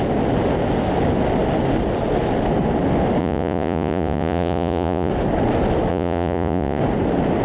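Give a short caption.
Loud, steady rush of airflow buffeting the microphone of a camera mounted on a hang glider in flight. It is a dense, low-heavy wind noise with no breaks.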